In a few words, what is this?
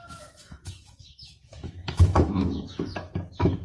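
rooster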